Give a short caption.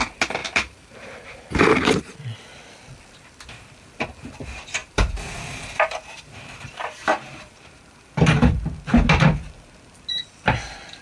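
Irregular clicks, knocks and rattles of a fire alarm control panel's cover being handled and fitted back on, with a few sharper knocks spread through.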